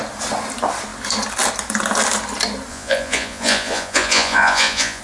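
Close rustling and clicking from a person moving right by the microphone, with a dull thump near the end.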